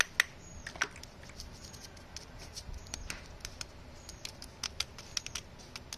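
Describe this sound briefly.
Fingers handling a small plastic toy and wrapped lollipops: scattered sharp clicks and taps.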